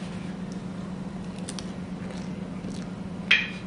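A person biting into and chewing a slice of pizza: faint mouth and chewing sounds over a steady low hum, with two short sharp sounds near the end.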